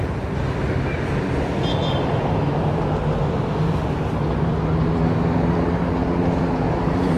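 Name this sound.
traffic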